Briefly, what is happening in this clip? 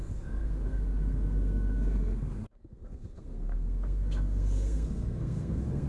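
Scania R500 truck's 13-litre straight-six diesel pulling under a load of about 25 tonnes, heard from inside the cab as the truck accelerates: a steady low rumble.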